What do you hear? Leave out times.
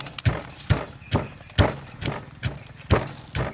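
Stone pestle pounding in a stone mortar, crushing garlic cloves and whole spices.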